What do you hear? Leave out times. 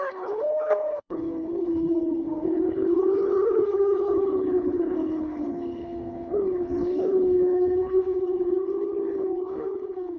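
A pack of gray wolves howling in chorus: several voices overlap in long, held howls that slide up and down in pitch.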